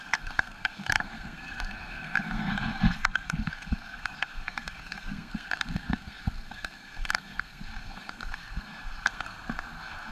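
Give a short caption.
Seawater sloshing and splashing close by.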